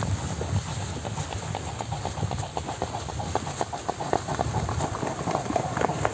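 A swan running along the water's surface to take off, its feet and wings slapping the water in a quick, rhythmic patter that grows toward the end. Wind rumbles on the microphone underneath.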